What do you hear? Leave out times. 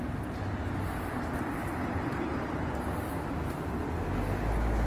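Road traffic, with a London double-decker bus passing close by.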